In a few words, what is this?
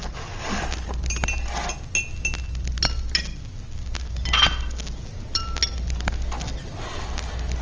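dance soundtrack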